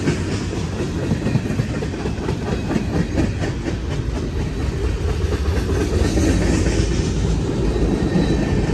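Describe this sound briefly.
Freight train cars (covered hoppers and tank cars) rolling past close by: a steady rumble with the clickety-clack of wheels over the rail joints, swelling louder a few times as the cars go by.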